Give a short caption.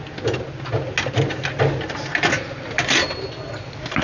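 Irregular clicks and taps of printer parts being handled during reassembly, with one louder knock late on.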